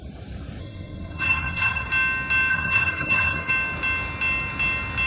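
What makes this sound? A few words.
crossing bell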